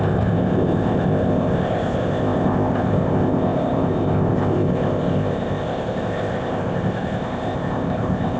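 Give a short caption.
The 61 hp Doosan diesel engine of a Bobcat S570 skid steer loader running steadily while the loader works its bucket and drives across gravel.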